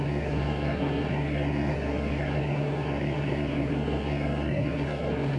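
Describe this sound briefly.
Piston engines and propellers of light aircraft running.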